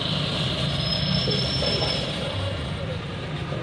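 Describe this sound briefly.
Steady low rumble and hiss of busy background noise.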